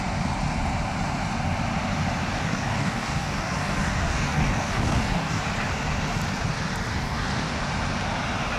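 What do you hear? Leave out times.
Claas Lexion 760 Terra Trac combine harvester running under load while harvesting corn: a steady, dense mechanical rush of engine and threshing that grows slightly louder as the machine comes closer.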